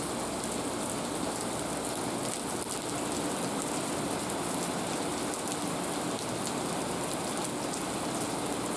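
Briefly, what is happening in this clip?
Heavy rain falling steadily on pavement, a dense even hiss with countless small drop ticks through it.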